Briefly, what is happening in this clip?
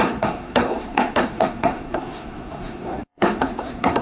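Marker pen writing on a whiteboard.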